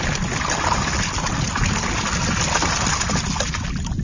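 Water pouring from a plastic barrel into a large hole cut in lake ice, splashing onto the open water below. The pour stops about four seconds in.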